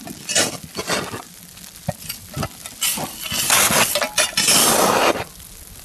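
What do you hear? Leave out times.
Snow shovel digging into snow.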